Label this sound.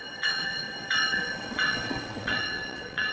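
train bell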